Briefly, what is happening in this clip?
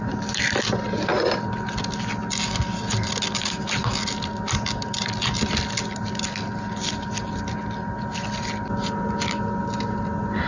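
Clear slime glue being poured and worked by hand.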